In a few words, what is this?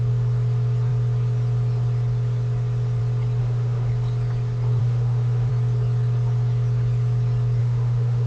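electrical hum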